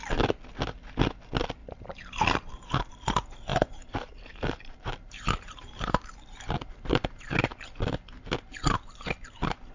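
Thin shells of clear ice crunched and chewed between the teeth, close to a clip-on microphone: a rapid, irregular run of sharp cracks and crunches.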